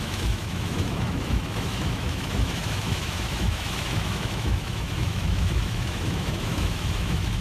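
Heavy rain on a moving car and its tyres running through water on a flooded road, heard inside the cabin as a steady rushing noise over a constant low rumble.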